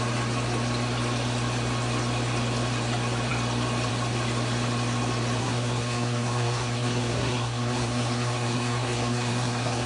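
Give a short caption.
Water rushing steadily into a large aquarium during a water change, over a constant low hum.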